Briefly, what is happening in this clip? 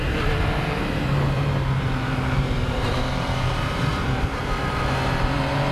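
Yamaha MT-09's inline three-cylinder engine running under way.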